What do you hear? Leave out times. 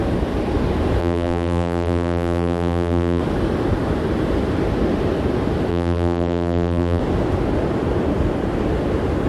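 Storm surf breaking in rows on a sandy beach in a steady, dense rush of water, with strong wind blowing across the microphone.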